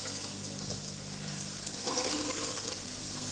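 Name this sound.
flowing water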